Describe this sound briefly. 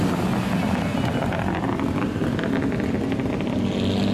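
Lowered kaido-racer-style old sedan driving slowly past, its engine and exhaust running with a steady low rumble.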